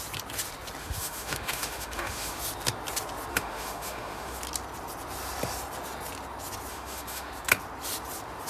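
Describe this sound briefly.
Hands working a worn bicycle tyre on an alloy rim, with rubber rubbing and scattered small clicks and taps as the wheel is gripped and turned.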